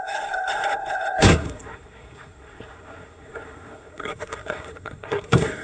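A car door slams shut with a heavy thunk about one and a half seconds in, and a steady high tone stops with it. After that come light clattering and a second, softer thunk near the end.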